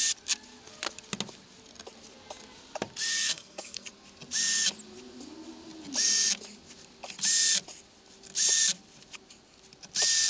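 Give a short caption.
Tool noise of fixing a wooden strip to a shed's wooden door frame: a busy run of knocks and scrapes.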